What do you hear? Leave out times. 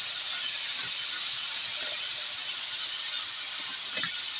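Chicken feet sizzling steadily as they fry in a hot wok.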